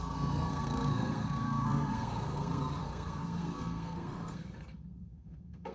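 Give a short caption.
Oreck Orbiter orbital floor machine running steadily as it scrubs carpet.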